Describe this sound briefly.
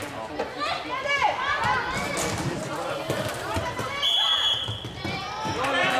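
Floorball game sounds in a large hall: players and spectators shouting, with clicks of sticks, ball and footsteps on the court floor.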